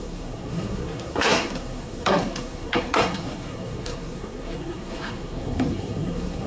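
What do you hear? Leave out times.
Sharp knocks and clicks from a plug being worked out of and fitted into a Rheem gas furnace's sheet-metal cabinet, about seven in all.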